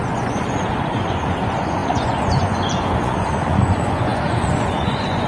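Outdoor park ambience: a steady wash of background noise with faint, short bird chirps, and a few soft low knocks around the middle.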